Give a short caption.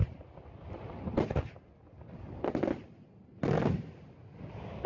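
Daytime fireworks display: aerial shells bursting overhead in rapid runs of sharp bangs.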